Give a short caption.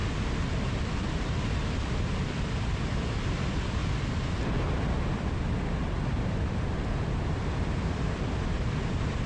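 Fast mountain river rushing over white-water rapids: a steady, even rush of water.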